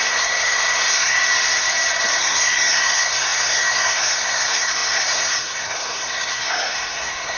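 Turbocharged International diesel pulling tractor running flat out while it drags a weight-transfer sled, a steady high turbo whine over the engine noise. About five and a half seconds in, the sound drops as the throttle comes off at the end of the pull, and near the end a high whistle falls in pitch.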